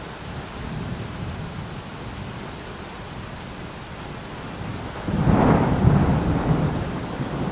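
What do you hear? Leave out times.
Rain and thunder: a steady rain-like hiss.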